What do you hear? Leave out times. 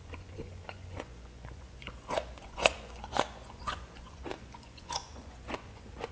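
Close-up eating sounds: crisp crunching bites of raw cucumber and wet chewing, with sharp mouth clicks throughout.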